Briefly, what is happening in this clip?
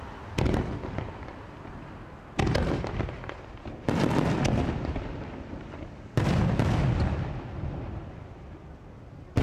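Aerial firework shells bursting.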